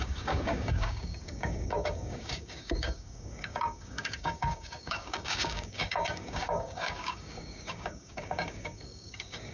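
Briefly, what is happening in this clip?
Scattered, irregular light clicks and clinks of small steel washers and bolts being handled by hand as they are taken off a thermostat housing.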